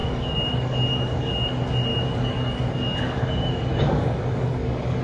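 Sydney Trains Waratah electric train at an underground platform: a steady high-pitched squeal that stops with a short clunk about three and a half seconds in, over the train's steady low hum.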